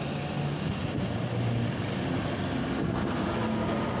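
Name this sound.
motor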